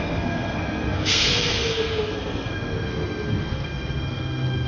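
Athens Metro electric train heard from inside the car as it slows to a stop: a steady rumble with a whine that slowly falls in pitch, a short burst of hiss about a second in, and the rumble dropping away suddenly near the end as the train halts.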